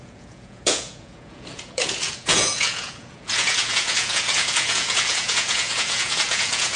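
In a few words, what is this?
cocktail shaker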